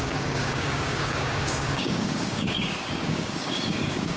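A steady low hum with a hiss that cuts off about two seconds in. After it, songbirds chirp in the woods, with rustling and a few soft thuds as someone moves through the brush.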